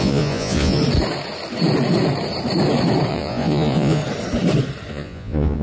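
E261 series electric train passing close by: a steady rumble of wheels on rail with a rhythmic clatter about once a second, fading away near the end as the last car clears.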